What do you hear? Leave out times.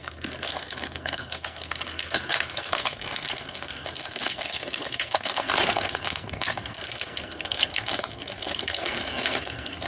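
Cardboard trading-card hanger box being torn open and its cellophane-wrapped stack of cards handled and unwrapped, with plastic wrapper crinkling under gloved hands.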